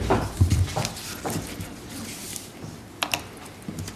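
Scattered knocks, thuds and rustles of someone moving about near a microphone, with a sharper click a little after three seconds in.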